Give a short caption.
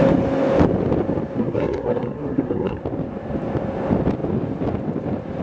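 Rhaetian Railway electric train on the metre-gauge Bernina line rolling along.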